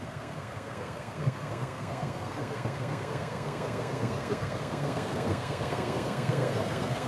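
Shallow rocky stream rushing and splashing over a small rock ledge in a steady hiss of water, growing gradually louder.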